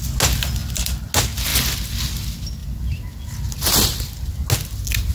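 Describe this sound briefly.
Sharp chopping strikes of a hand tool, about eight blows at uneven intervals, over a steady low rumble.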